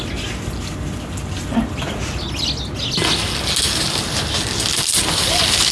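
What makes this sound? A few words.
green onions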